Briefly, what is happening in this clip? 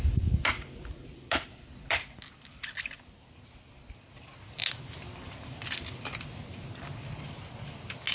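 A series of sharp knocks and clicks at irregular intervals.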